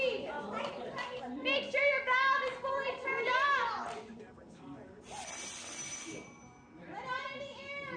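High-pitched children's voices chattering. About five seconds in comes a hiss of compressed air, a little over a second long, with a thin whistle in it, from a firefighter's SCBA air pack being bled during its daily check.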